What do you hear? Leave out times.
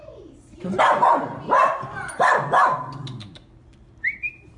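A dog barking in short bursts.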